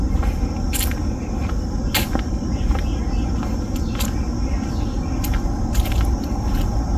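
Footsteps on an asphalt path scattered with dry leaves, irregular sharp steps and crunches about every half second to a second, over a steady low rumble.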